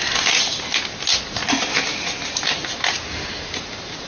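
Scissors snipping a small diagonal notch into the taped spine of a clear plastic insert: a few short, sharp snips, the loudest about a second in, with light crinkling of the plastic between them.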